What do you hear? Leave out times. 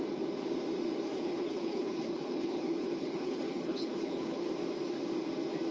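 Steady airliner cabin noise: an even rumble and hiss of engines and air ventilation heard from inside the cabin on the ground.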